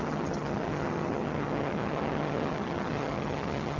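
Ocean surf breaking on the beach, with wind, heard as a loud steady rush that cuts in suddenly at the start.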